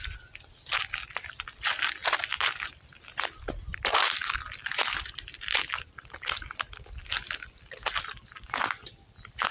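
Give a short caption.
Footsteps crunching irregularly through grass and dry leaf litter. A steady high insect trill runs behind them.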